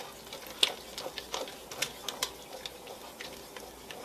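Spoon stirring boiling strawberry jam in an enamelled pot as a honey and pectin mixture is poured in: irregular light clicks and taps, several a second.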